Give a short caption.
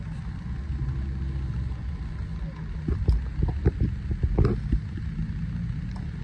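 Dual-motor standing-desk frame's lift motors humming steadily as the legs move.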